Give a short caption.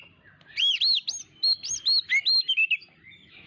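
Oriental magpie-robin singing: loud bursts of rapid, looping chattering notes, broken by short pauses, with a few slower slurred whistles mixed in.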